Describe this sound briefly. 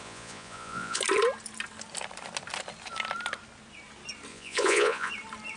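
Live snails and their water being poured from a bowl into a clay pot of water: two short splashes.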